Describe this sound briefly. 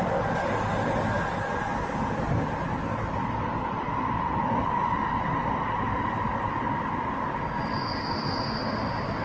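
Tsukuba Express TX-1000 series electric train running, heard from inside the car: a steady rumble of wheels on rail under a motor and inverter whine that slowly rises in pitch.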